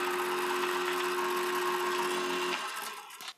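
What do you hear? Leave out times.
Homemade 1-inch vertical strip sander with a freshly fitted sanding belt.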